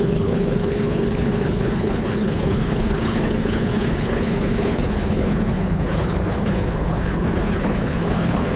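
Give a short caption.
Steady engine and road noise of a car driving through city traffic.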